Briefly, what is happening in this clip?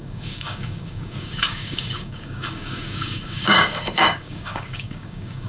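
Soft chewing of flaky puff pastry with small clicks and rustles.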